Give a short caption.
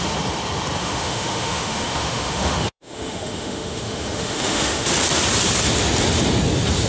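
Typhoon wind and rain: a steady rushing noise.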